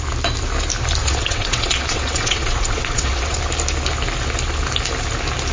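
Urad dal fritters deep-frying in hot oil in an iron kadhai: a steady sizzle with scattered sharp crackles and pops, over a low steady hum.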